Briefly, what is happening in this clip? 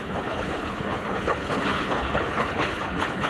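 Train running on the rails: a steady rumble with the clickety-clack of wheels over the track.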